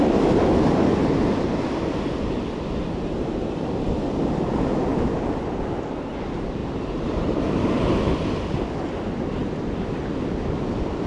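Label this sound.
surf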